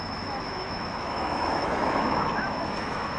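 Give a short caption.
Road traffic on a city street: vehicles passing one after another in swells.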